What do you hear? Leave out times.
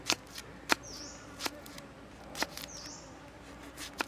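Large knife slicing garlic and ginger on a thick wooden chopping block: sharp, irregular clicks as the blade strikes the wood.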